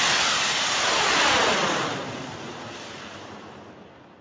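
A bang fai saen, a large black-powder festival rocket, firing off its launch tower with a loud, steady rushing noise. About two seconds in, the noise starts falling in pitch and fading as the rocket climbs away.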